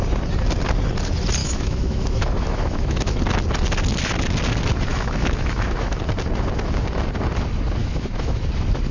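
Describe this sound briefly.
Heavy wind buffeting the microphone over the steady low rumble of a moving bus.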